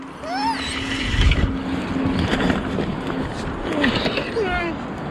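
River water running, with a dog giving short high whines that rise and fall, about half a second in and again near the end.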